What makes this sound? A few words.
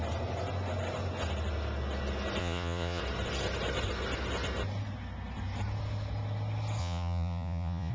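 tank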